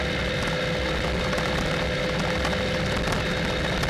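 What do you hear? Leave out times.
Motorcycle engine running at a steady cruise, its note holding nearly constant, over a continuous low rumble of wind and road noise.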